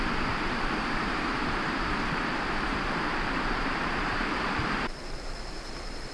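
Steady rushing of flowing river water, which cuts off abruptly about four and a half seconds in. A quieter background with a steady high trill remains.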